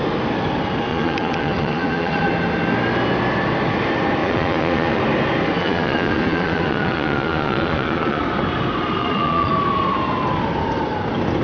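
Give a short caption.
City street traffic heard from a moving bicycle: a steady hum of vehicles with whining tones that hold.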